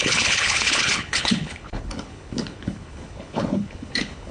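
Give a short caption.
Hand-tool work on a rusty shaft and bearing with a three-jaw gear puller.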